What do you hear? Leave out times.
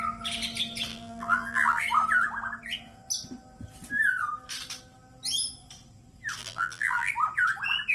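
White-rumped shamas (murai batu) singing against each other: dense runs of fast whistled notes, slurred glides and chirps, mixed with harsh rasping calls, in bursts separated by short pauses.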